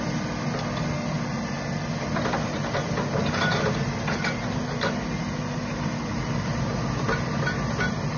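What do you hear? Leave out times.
Komatsu hydraulic crawler excavator's diesel engine running steadily under load while the bucket digs into soil and roots, with sharp cracks and knocks several times.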